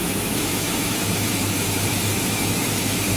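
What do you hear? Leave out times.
Plastic pulveriser machine running steadily, a constant whirring hiss with a low hum underneath.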